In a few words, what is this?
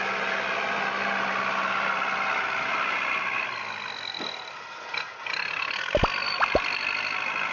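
tractor engine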